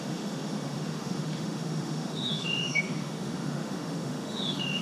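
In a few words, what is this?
bird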